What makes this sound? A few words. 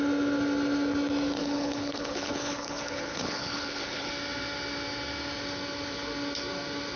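inverter drive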